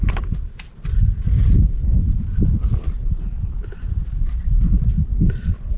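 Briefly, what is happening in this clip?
Shovel blade striking and scraping dry, stony soil in irregular strokes, with scattered clinks and knocks.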